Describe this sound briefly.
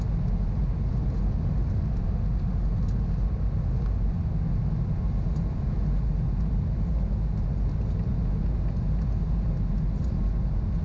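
Steady cabin noise inside an Airbus A320-211 on final approach: the low, even roar of airflow and its CFM56-5A engines, heard from a window seat over the wing.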